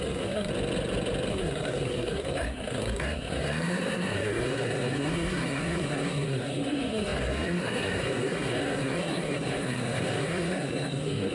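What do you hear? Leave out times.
Scania 143 race truck's diesel engine running at a lumpy, pulsing idle.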